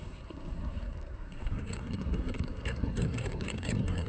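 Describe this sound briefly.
Wind buffeting the microphone of a bicycle-mounted camera, with tyres rolling on a paved path, while an electric-assist bicycle is ridden.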